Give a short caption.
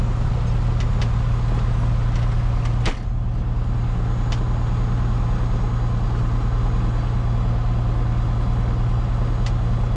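A Cessna 172F's six-cylinder Continental O-300 engine and propeller running steadily at low taxi power, heard from inside the cockpit.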